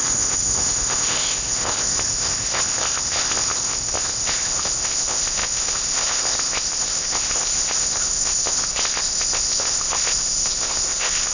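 Steady, high-pitched chorus of late-summer meadow insects, with the footsteps of someone walking along a dirt trail, about two to three steps a second.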